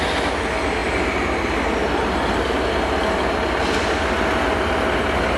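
Class 197 diesel multiple unit approaching the platform at low speed, its diesel engines running with a steady low rumble and a faint steady whine over it.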